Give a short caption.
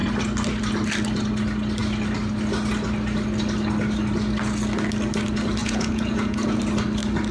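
A few faint clicks and crinkles as a plastic surprise-egg capsule is opened and the small wrapped toy packet inside is handled.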